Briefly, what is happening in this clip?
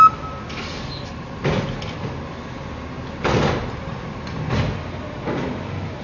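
Garbage truck backing up.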